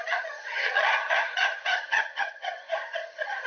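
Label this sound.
laughter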